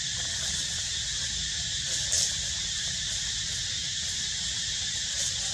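Steady high-pitched outdoor drone, typical of insects, over a low rumble, with a few brief high squeaks about two seconds in and twice near the end.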